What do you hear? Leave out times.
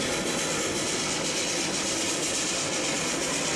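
Steam locomotive No. 734, a 2-8-0, working toward the listener with a steady hiss and exhaust noise.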